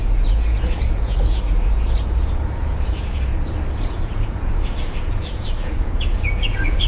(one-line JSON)
{"title": "慈能宮, 花蓮縣順安村 - Temple Square", "date": "2014-08-27 15:02:00", "description": "Birdsong, in the Temple Square, The weather is very hot\nBinaural recordings", "latitude": "24.10", "longitude": "121.62", "altitude": "15", "timezone": "Asia/Taipei"}